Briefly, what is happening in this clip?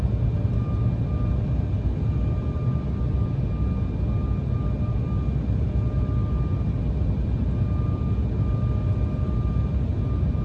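Cabin noise of an Embraer E175 airliner on descent: a steady rumble of airflow and its twin turbofan engines.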